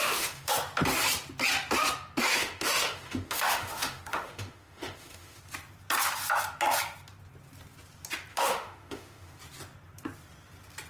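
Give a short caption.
Drywall taping knife scraping and rubbing across a mesh patch and joint compound on a drywall wall. It makes quick runs of short strokes with brief pauses between them.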